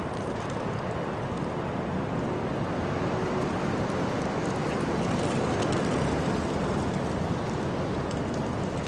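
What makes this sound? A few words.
traffic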